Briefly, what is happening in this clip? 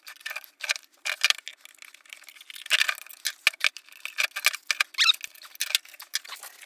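A screwdriver pries apart the halves of a 3D-printed plastic two-piece mold, making a rapid, irregular run of sharp clicks, ticks and scrapes of metal on hard plastic.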